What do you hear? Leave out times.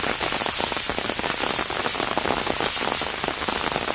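Rain falling on an umbrella overhead.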